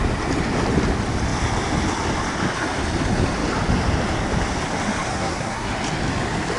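Wind buffeting the microphone over small lake waves washing onto a stony shore, a steady rushing noise with an uneven low rumble.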